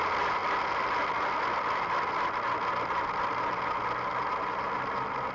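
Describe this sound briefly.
Align T-Rex 500 ESP electric RC helicopter's motor and rotor running while it sits on the ground, heard loud through its onboard camera's microphone: a steady whine over rushing noise.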